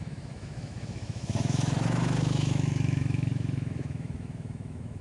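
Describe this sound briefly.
A motorbike driving past.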